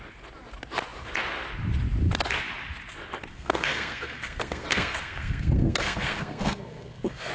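Fielding and throwing a baseball on artificial turf: footsteps and movement on the turf, with repeated sharp smacks of the ball and a rushing noise behind them.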